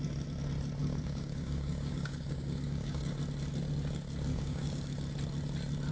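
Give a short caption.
Portable fire pump engine running steadily.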